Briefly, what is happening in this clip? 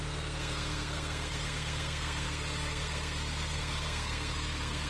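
Honda S2000's freshly rebuilt F20C2 2.0-litre inline-four idling steadily on its first run after the rebuild.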